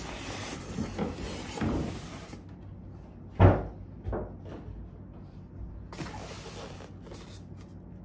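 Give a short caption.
Cardboard box and styrofoam packing being handled as a boxed model is unpacked: sliding and rubbing.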